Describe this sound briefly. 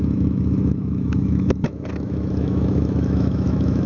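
Honda Shadow V-twin motorcycle engine running steadily at low speed, heard from the rider's seat.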